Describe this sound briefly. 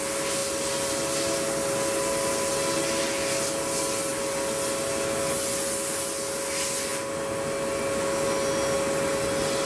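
Morbidelli SCM M100 CNC processing centre's 5-axis spindle routing a wooden panel.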